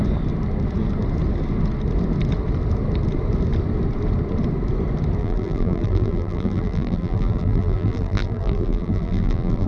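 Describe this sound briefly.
Wind rushing over a bicycle-mounted camera's microphone while riding on the road: a loud, steady low rush mixed with tyre and road noise, with a few faint clicks.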